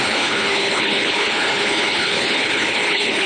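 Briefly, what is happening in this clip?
Electric drywall sander with dust extraction running steadily against a plastered wall: a constant motor whir under a strong rush of suction through its hose.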